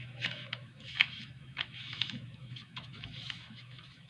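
Sheet of paper rustling and crinkling as hands fold it and press the creases flat, in short, irregular crackles with a sharper one about a second in, over a faint steady low hum.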